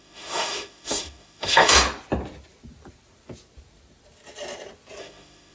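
Handling noises at a work table while clay is being hand-built: a few short scrapes and knocks, the loudest about one and a half seconds in.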